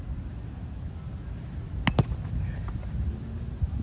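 Two sharp slaps a split second apart about halfway through, from a roundnet (Spikeball) ball being struck in play, with a faint tick or two later. A steady low rumble runs underneath.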